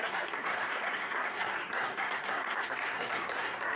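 Many people applauding: dense, steady clapping of a roomful of hands.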